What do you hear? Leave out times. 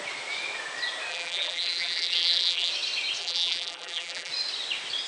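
Songbirds singing.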